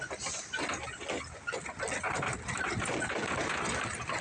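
A truck's engine running, heard from its open cargo bed, under dense irregular rattling and clattering.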